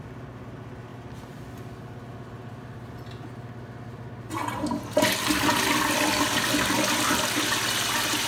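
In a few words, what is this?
toilet flush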